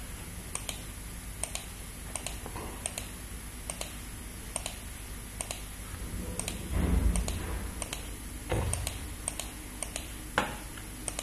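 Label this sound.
computer mouse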